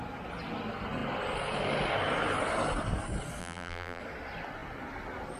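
A motor vehicle passing by on the street, its noise swelling to a peak about two and a half seconds in and then dropping away.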